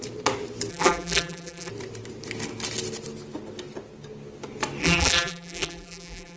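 Small handheld stapler pressed on tissue-paper cutouts, with light clicks and paper rustling. A louder clack comes about five seconds in and another near the end.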